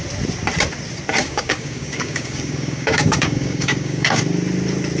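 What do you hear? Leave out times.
Etawah goat kid sucking milk from a plastic feeding bottle's teat, with a scatter of short sharp smacking clicks. A steady low engine-like hum runs underneath.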